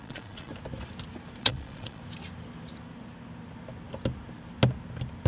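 Sharp plastic clicks of rocker switches on a SPOD overhead switch panel being pressed and snapped into place, about half a dozen, spaced irregularly and bunched in the second half, over a steady low hum.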